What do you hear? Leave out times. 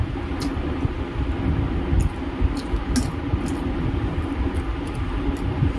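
Close-up eating by hand: chewing and lip smacks, with fingers squishing rice against a steel plate. Scattered soft wet clicks over a steady low hum.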